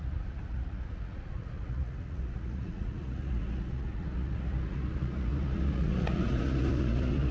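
City street traffic: a steady low rumble of cars and motorbikes passing, growing louder as a vehicle passes near the end.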